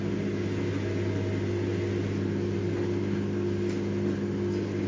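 A steady low mechanical hum made of several constant tones, with a couple of faint ticks about four seconds in.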